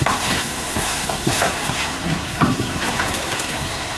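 Ground meat and beans frying faintly in a skillet while a spatula stirs and scrapes through them, with a few scattered clicks of the utensil on the pan.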